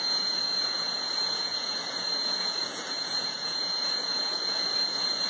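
Assembly-line conveyor machinery running steadily: a constant mechanical rush with a steady high-pitched whine over it.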